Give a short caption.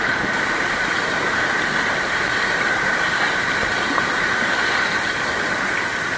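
Steady rush of shallow Class I–II river rapids running over rocks around a kayak.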